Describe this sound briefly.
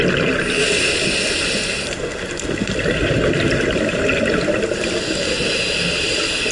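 Scuba diver breathing through a regulator underwater.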